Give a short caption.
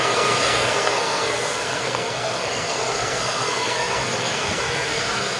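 Airbus A320neo's CFM LEAP-1A turbofan engines at taxi power: a steady jet whine with several held tones over a rushing hiss, swelling a little a few times.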